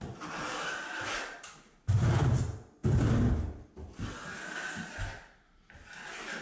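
Marshalltown steel trowel scraping setting-type joint compound along a paper-taped drywall joint in several long strokes, the two loudest about two and three seconds in.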